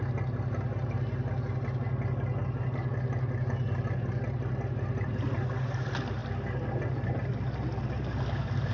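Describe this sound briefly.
Fishing boat's engine running steadily, a low even hum.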